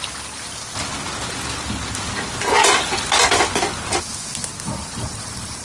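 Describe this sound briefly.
Yakitori skewers of chicken gizzard grilling over charcoal on a shichirin.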